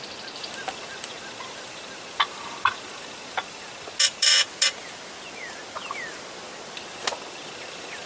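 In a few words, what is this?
turkey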